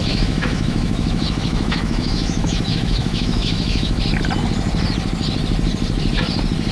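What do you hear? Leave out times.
Wild birds chirping, many short high calls scattered throughout, over a steady low background hum.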